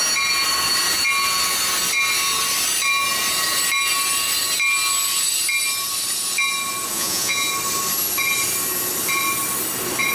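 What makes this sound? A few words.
passenger train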